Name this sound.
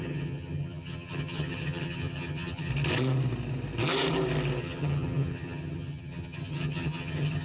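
car engine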